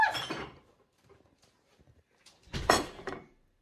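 A baby's short wordless squeal that bends up and down in pitch, then one loud thump about three seconds in.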